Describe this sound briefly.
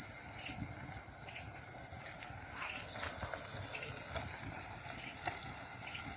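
Insects buzzing in a steady high-pitched drone, over the faint hiss of cornmeal-dusted fish frying in a pot of oil over a wood fire.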